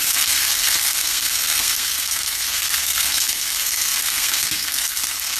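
T-bone steak sizzling in hot butter in a frying pan as it sears on its first side: a steady high hiss with scattered crackles and a few sharper pops.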